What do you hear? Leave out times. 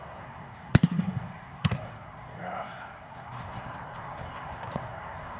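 A football being struck hard during goalkeeper shooting drills on artificial turf.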